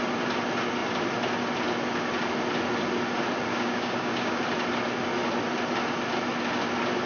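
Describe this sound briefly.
Microwave oven running: a steady electrical hum with two low held tones over the even whir of its fan.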